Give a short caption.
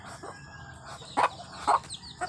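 Short bird calls.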